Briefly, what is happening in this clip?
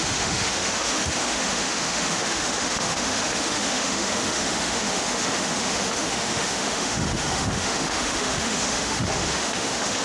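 Squall of wind and rain making a steady, even hiss, with a few brief low thumps of gusts buffeting the microphone.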